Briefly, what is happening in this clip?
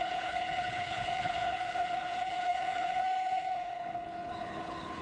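Steam whistle of the approaching steam locomotive 555.3008.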